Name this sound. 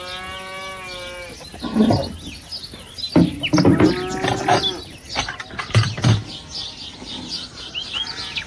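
cow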